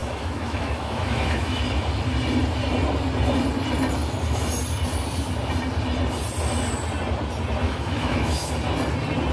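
Passenger train coaches rolling past at close range, a steady rumble of wheels on the rails with clickety-clack over the joints and brief high-pitched wheel squeals now and then.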